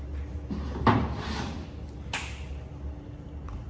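A few knocks and clatters, the loudest about a second in and another just after two seconds, over a steady low hum.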